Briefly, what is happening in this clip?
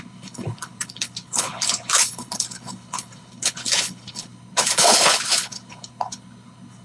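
Hard plastic card holders and sleeves being handled: irregular crinkles, rustles and clicks.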